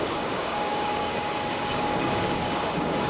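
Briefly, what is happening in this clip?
Steady running noise of a factory production line's powered roller conveyors carrying large boards. A thin steady whine cuts out and comes back several times over it.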